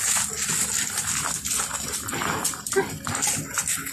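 A dog sniffing and moving about over gravel: irregular soft scuffs and snuffles.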